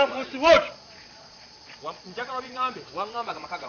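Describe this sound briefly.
A steady, high chorus of crickets on a night outdoors, heard under people's voices talking on and off.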